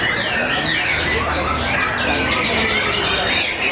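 White-rumped shamas singing in competition: many loud whistled phrases, trills and rising and falling glides from several birds overlapping without a break.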